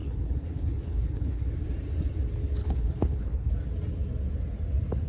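Steady low background rumble, with a faint steady hum and a few light clicks.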